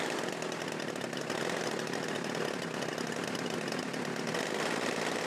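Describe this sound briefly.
The small piston engines of a twin-engined radio-controlled model airplane running on the ground.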